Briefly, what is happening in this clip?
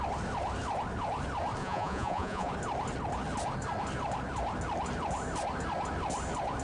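Ambulance siren heard from inside the vehicle's cab.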